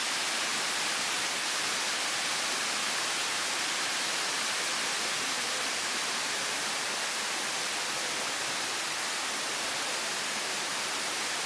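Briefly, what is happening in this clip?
Small waterfall and stream rushing over rocks: a steady, even rush of water.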